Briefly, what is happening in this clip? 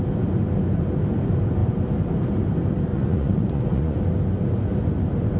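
Steady cabin noise inside a Boeing 737-500 in descent: its CFM56-3 jet engines and the rush of air over the fuselage, with a faint steady hum.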